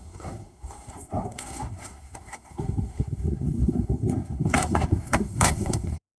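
Knocks, clunks and scraping as a replacement radiator is lowered and worked into place against its mounts in a car's engine bay, growing busier and louder about two and a half seconds in, then cutting off suddenly near the end.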